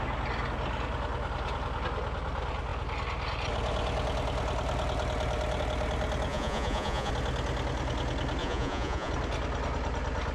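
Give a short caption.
John Deere 730 Diesel's two-cylinder diesel engine running steadily under load, pulling a culti-mulcher through plowed ground.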